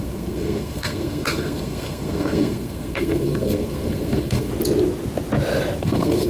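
A handful of faint, sharp clicks and taps from a metal spoon working cheese sauce out of a plastic bag onto a plate of tortilla chips.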